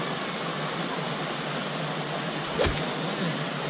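Shallow stream water running over stones, a steady rushing hiss, with one sharp click about three seconds in.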